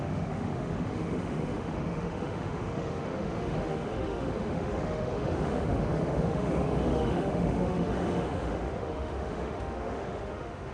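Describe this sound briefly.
Subway train interior standing at a station with the doors open: a steady rumble of the car and platform.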